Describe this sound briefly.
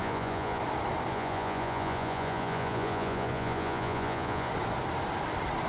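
NS electric passenger train approaching and running along the platform.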